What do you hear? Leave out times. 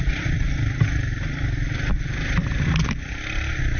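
An ATC three-wheeler riding along with its engine running, under heavy rushing wind noise and rumble on the microphone.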